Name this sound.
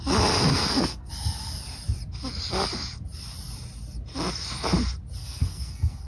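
baby breathing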